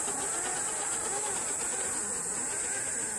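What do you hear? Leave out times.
Axial SCX10 III Jeep Gladiator 1/10-scale RC crawler's electric motor and drivetrain whining, rising and falling in pitch with the throttle as it crawls over rocks, with two sharp knocks. A steady high hiss runs underneath.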